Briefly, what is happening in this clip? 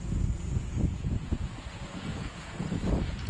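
Handling noise: irregular knocks, clunks and rustling as salvaged items are moved around and set into the back of a van.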